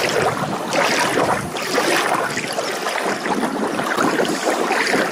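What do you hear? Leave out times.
Small waves gently washing onto a sandy lake shore, a soft, uneven wash that swells and fades.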